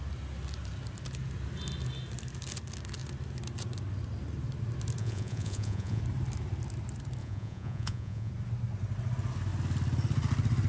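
A motor vehicle engine runs steadily with a low rumble that swells near the end. Scattered light clicks and rattles come in the first half, and one sharp click comes about seven and a half seconds in.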